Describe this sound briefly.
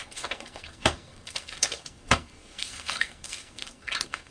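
Soapy car wash sponges squeezed and released in sudsy water: repeated wet squelching swells with crackling foam.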